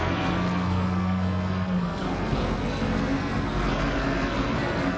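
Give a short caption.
Steady road traffic: vehicle engines and tyres making a continuous low rumble.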